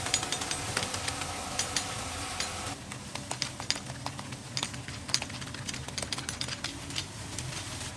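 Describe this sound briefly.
Pork ribs sizzling and crackling on a smoker grate, with the wet dabbing of a string mop basting sauce onto them.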